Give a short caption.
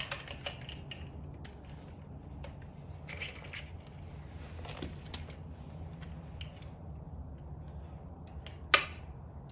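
Scattered metallic clicks and clinks from fitting and locking the twin unicycle's center-bar clamp onto the seat post.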